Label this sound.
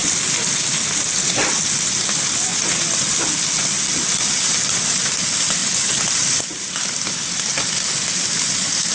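frying food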